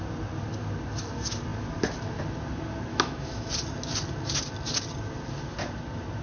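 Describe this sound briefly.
Commercial kitchen background.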